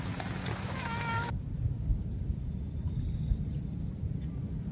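Rain falling on water with a cat meowing once, about a second in. Both cut off abruptly at about one and a half seconds, leaving only a low steady rumble.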